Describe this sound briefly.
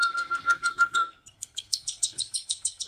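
Parrot chick begging to be fed, with repeated raspy calls.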